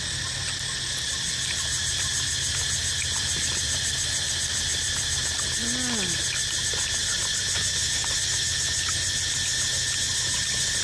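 Steady high-pitched chorus of evening insects, with a faint low hum underneath and one short low falling voice-like sound about five and a half seconds in.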